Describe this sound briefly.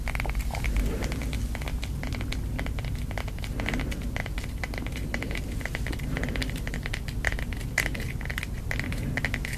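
Long fingernails scratching and tapping over a small smooth stone close to the microphone, a dense run of fine scratches and clicks.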